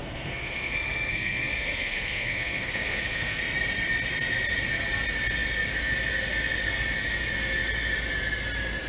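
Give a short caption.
Passenger train's wheels squealing on the rails as it moves slowly through the station.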